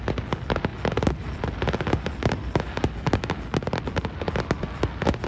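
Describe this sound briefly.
Fireworks display at full pace.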